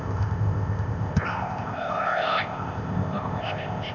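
A rugby ball kicked once with a sharp thud about one and a half seconds in, followed by shouting on the pitch.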